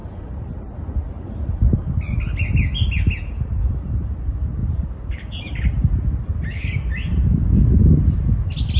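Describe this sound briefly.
Wild birds chirping in the trees.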